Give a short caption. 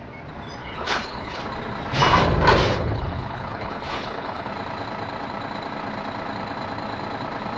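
Garbage truck's diesel engine running at a steady speed with a high steady whine while the body tips and dumps its load.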